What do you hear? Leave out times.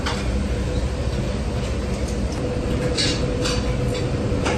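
Indoor ambience of a small restaurant: a steady low hum with a faint steady tone, broken by scattered short clicks and knocks from the kitchen and tables.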